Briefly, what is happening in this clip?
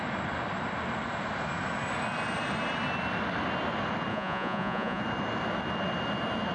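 Jet truck's jet engine running loud and steady: a rushing noise with a high whine on top.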